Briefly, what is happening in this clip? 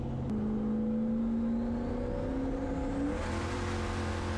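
Race car engine heard from inside the cabin: a steady low note.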